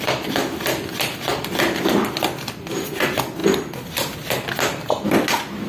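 A deck of cards being shuffled by hand, the cards snapping together in sharp clicks about three times a second, stopping about five seconds in.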